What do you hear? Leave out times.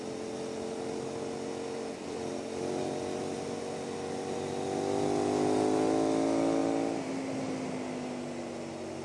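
KTM 990 SMR's V-twin engine through a Leo Vince exhaust, under way at road speed.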